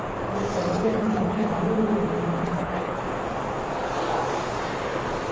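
Chalk drawing circles on a blackboard, a few faint strokes, over a steady background rumble and hiss.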